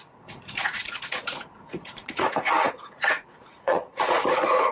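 Plastic packaging crinkling and a cardboard box being handled, in irregular rustling bursts with short pauses between.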